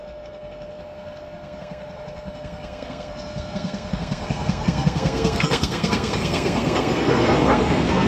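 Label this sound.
steam train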